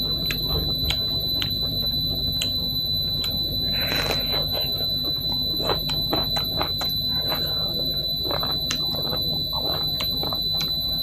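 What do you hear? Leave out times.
Close-up eating sounds of dhido and chicken curry eaten by hand: chewing, lip smacks and fingers working the wet food, heard as many short scattered clicks and squelches. A steady high-pitched whine runs under them.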